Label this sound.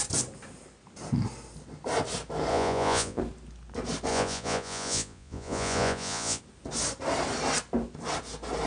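pastel on paper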